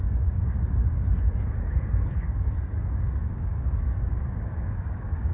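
Outdoor ambience: an uneven low rumble with faint, high, scattered chirps over it.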